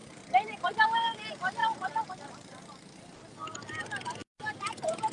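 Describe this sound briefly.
Steady drone of a moving river boat's engine with water rushing along the hull.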